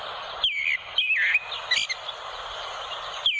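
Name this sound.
thrush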